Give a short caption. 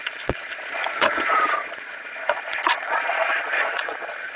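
Hand wire stripper/crimper clicking and snipping on small-gauge wire, a string of sharp separate clicks as the old connector is cut off and insulated crimp terminals are pressed on, with light rattling of small parts on the bench.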